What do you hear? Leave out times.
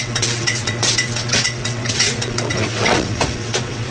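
Metal spoon clinking against a glass coffee mug as it is stirred, with scattered clatter of dishes and utensils and a steady low hum.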